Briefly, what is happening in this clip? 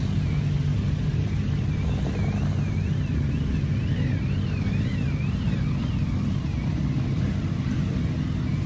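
Motorcycle engines running at low speed in a slow-moving group, a steady low rumble.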